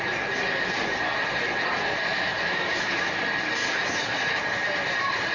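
Coal forge running under forced air: a steady roar of the blown fire, with a steady high whine running through it. No hammer strikes yet.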